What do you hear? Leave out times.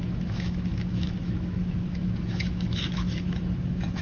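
Chef's knife cutting into a raw cabbage head.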